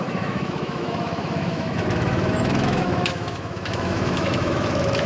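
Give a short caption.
Go-kart's small engine running under throttle as the kart drives the track.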